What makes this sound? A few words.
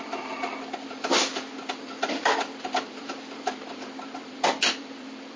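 wire handling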